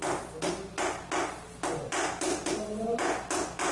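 Chalk writing on a chalkboard: a quick run of sharp taps and short scrapes as the chalk strikes and drags across the board, about three strokes a second.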